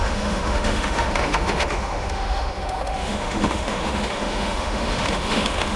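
Buzzing whine of a radio-controlled car's electric motor, steady, with a few scattered short clicks.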